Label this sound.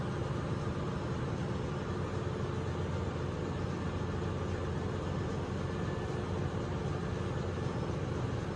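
ship machinery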